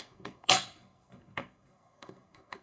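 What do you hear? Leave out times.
K'nex plastic rods and connectors being snapped together by hand.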